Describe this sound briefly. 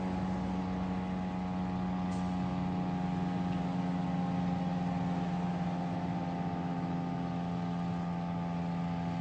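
Federal Signal STH-10 outdoor warning siren coasting down after its test signal: a low, many-toned hum whose pitch sinks very slowly as the rotor winds down.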